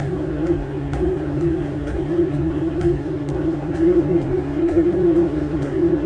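A machine running with a loud, steady hum on one tone over a lower drone, which cuts off suddenly near the end.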